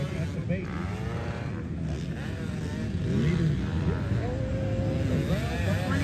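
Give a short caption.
Several motocross dirt bikes racing on a dirt track, engines revving up and down as they pass, jump and change gear.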